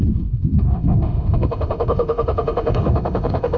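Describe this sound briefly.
Small inflatable mini boat running fast over choppy sea, with wind buffeting the microphone and water rushing past the hull.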